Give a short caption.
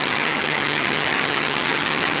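Muddy floodwater torrent rushing past, a steady, unbroken roar of water.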